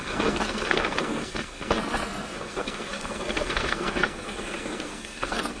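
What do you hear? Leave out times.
Mountain bike rolling down a dirt trail: a steady noise of tyres on dirt.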